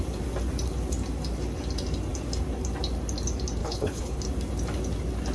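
Garlic sizzling and crackling as it goes into hot cooking oil in a pot, with light taps of a metal spoon against the pot.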